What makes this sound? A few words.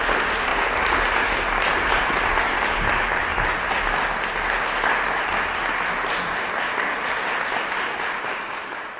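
audience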